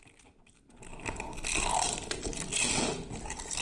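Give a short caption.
Close-miked eating sounds: chewing and smacking of rice mixed with sambal, eaten by hand.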